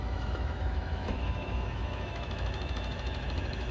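iRobot Roomba J7 robot vacuum running, a faint steady mechanical hum.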